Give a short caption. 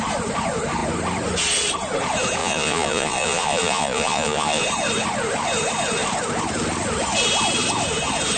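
A siren yelping, its pitch sweeping quickly up and down over and over, above motorcycle engine and traffic noise.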